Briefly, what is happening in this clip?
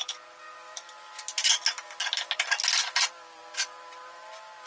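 A Hydro-Gear transaxle's metal housing and hand tools being handled on a workbench during disassembly: irregular clicks and knocks of metal on metal.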